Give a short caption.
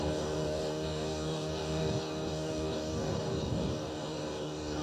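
Small kit engine of a motorized bicycle running under way.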